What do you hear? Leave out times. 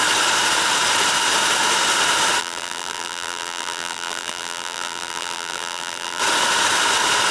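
Steady hiss with faint, steady whining tones, the running noise of an underwater camera rig on the seabed.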